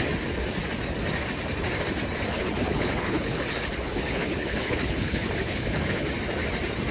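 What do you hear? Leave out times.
Covered hopper cars of a potash freight train passing at about 60 mph: a steady rumble and clatter of steel wheels on rail.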